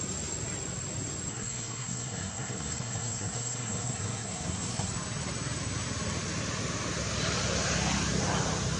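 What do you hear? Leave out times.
Steady low mechanical drone, like engine or traffic noise.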